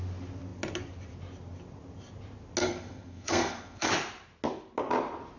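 A small hammer taps a handsaw tooth against a saw-setting anvil to correct a tooth that is slightly overset. The sharp metal strikes are uneven: a couple of light taps, two loud ringing blows about three seconds in, then three lighter taps.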